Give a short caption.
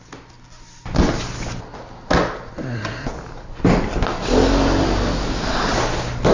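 Cardboard and paper packaging being handled.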